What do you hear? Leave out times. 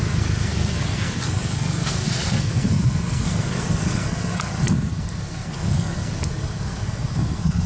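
Steady low rumble of wind buffeting the microphone.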